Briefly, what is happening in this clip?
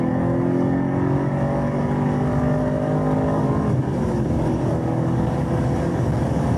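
Chevrolet Camaro SS 1LE's 6.2-litre V8, heard from inside the car, with the revs rising and easing off repeatedly through the corners.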